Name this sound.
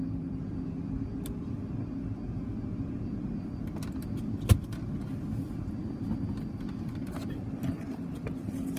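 car wash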